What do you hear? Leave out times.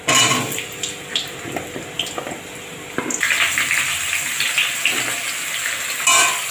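Cut raw potato pieces going into hot oil in a metal kadai, with sharp knocks and clanks of potatoes and a metal spatula against the pan.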